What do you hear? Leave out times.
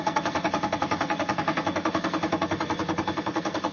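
Parting tool taking an interrupted cut through a cast-iron casting spinning in a metal lathe. It makes a rapid, even clunk-clunk-clunk as the tool meets the uneven cast surface, which tools don't like.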